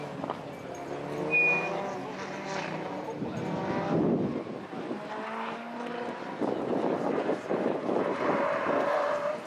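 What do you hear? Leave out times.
Toyota MR2 Mk1's mid-mounted four-cylinder engine driven hard through a slalom, its pitch rising and falling repeatedly as it accelerates and lifts off between cones.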